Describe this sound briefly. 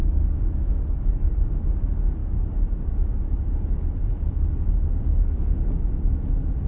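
Car driving on a wet road in the rain: a steady, deep road and engine rumble.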